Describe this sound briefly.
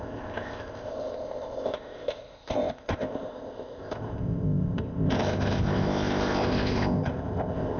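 Skateboard on concrete: wheels rolling.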